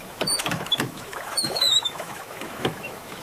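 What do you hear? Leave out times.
Wooden rowboat being rowed with a pair of oars: irregular wooden knocks of the oars against the boat, with water sloshing along with the strokes.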